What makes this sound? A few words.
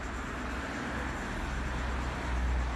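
traffic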